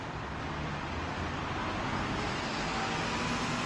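Steady city road traffic with a low engine rumble from passing vehicles, buses among them.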